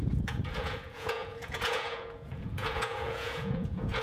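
Metal ladder scraping and clanking in a series of irregular knocks as it is moved and set in place.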